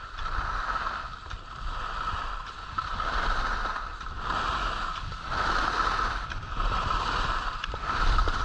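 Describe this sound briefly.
Skis scraping and carving on groomed snow.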